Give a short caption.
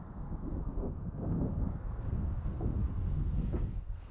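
Wind buffeting the camera's microphone.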